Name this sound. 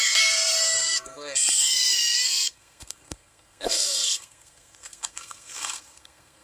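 otter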